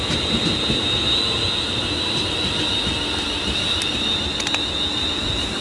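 British Rail Class 350 Desiro electric multiple unit running past, a steady high-pitched whine over the rumble of wheels on track, with a few sharp clicks about four to five seconds in.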